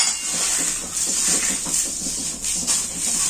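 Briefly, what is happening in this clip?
Hands stirring puffed rice in a steel plate.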